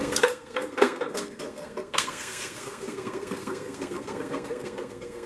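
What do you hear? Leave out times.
Empty plastic water bottles crinkling and clattering as they are gathered up by hand, with many small crackles and knocks.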